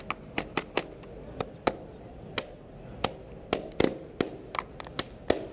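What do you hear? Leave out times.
Claw hammer driving nails by hand into hardwood strip flooring: several dozen sharp strikes in quick runs, with short pauses between runs.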